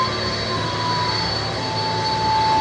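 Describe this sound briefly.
Four jet engines of a Boeing 747-400 running as the jumbo rolls along the runway: a steady rush of engine noise with a high whine over it.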